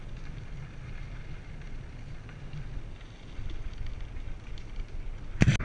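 Bicycle riding on a crushed-gravel trail: wind rumbling on the microphone over the crackle of tyres on gravel, with a loud knock about five and a half seconds in.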